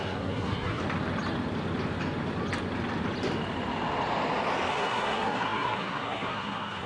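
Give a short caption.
A large engine runs steadily.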